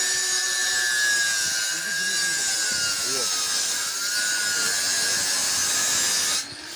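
Electric angle grinder grinding a river stone into a small shivling: a loud, steady grinding hiss over the motor's whine. The whine sags in pitch midway as the disc bites under load. The grinding noise cuts off abruptly near the end, while the motor keeps running.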